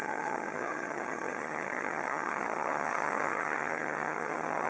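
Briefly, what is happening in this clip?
Red DB regional train with double-deck coaches rolling past close by: a steady rush of wheels on rail.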